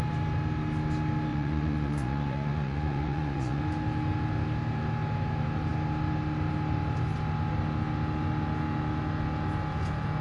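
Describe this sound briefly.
Steady drone of an airliner's jet engines heard from inside the cabin: a low hum with a few steady whining tones over a constant rush, with no change in pitch or loudness.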